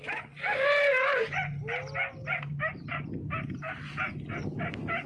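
Asian elephant calling: one loud, high call that bends in pitch about a second in, then a quick run of short repeated calls at about three or four a second.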